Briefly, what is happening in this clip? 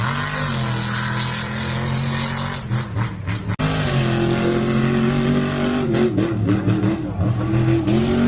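Mud truck's engine revving hard, rising and falling over and over as the truck tears around the dirt track.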